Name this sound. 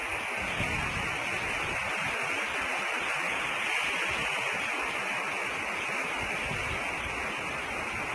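static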